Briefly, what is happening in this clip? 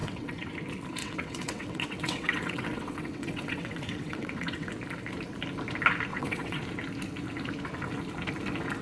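Soft tofu stew boiling in a pot on a gas stove, with a steady bubbling and many small pops.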